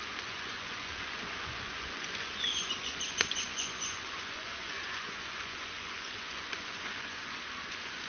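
Outdoor ambience with a steady hiss. A few light clicks of a steel spoon against steel containers, and a brief cluster of high-pitched chirps with a sharper click about two and a half seconds in.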